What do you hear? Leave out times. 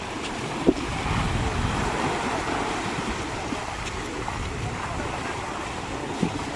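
Small waves washing up on a sandy beach, with wind on the microphone.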